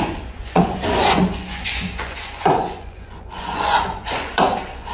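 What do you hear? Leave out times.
Small brass block plane taking repeated short strokes along the edge of a wooden cutting board, each stroke a brief shearing hiss of the blade cutting a shaving.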